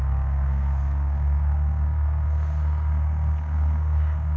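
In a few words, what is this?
hum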